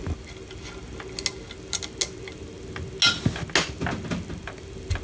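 Irregular light clicks of M&M's candies against a ceramic serving dish as they are picked through by hand, the two loudest clicks about half a second apart near the middle.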